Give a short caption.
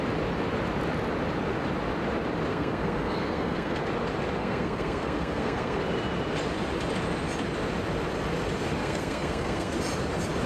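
R62 subway train on an elevated steel structure.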